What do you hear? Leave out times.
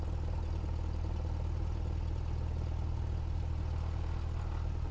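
Cessna 172's piston engine running at low taxi power with a steady low drone.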